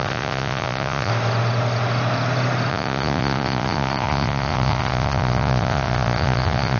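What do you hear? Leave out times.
Fiat 850 tractor's diesel engine running as it pulls a loaded trailer along the road, its pitch shifting up and down a few times. A faint rapid high ticking runs underneath.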